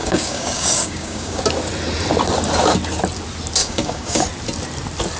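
Fingers mixing and pressing rice and pork pieces on steel plates: soft squishing with scattered light clicks and taps, one sharper click just after the start.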